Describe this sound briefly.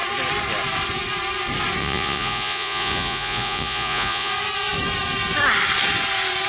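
DJI Mavic Air quadcopter hovering overhead, its propellers giving a steady multi-toned whine.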